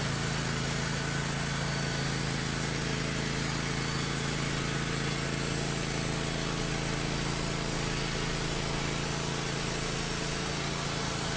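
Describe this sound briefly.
Wood-Mizer LT15 portable band sawmill, its engine running steadily under load while the band blade cuts lengthwise through a log.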